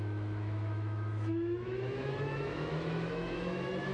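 Chevrolet Camaro's engine running on a chassis dynamometer, holding a steady speed, then about one and a half seconds in starting a pull, its pitch rising steadily as it accelerates.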